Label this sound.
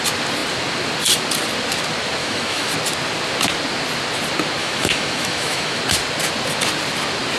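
machete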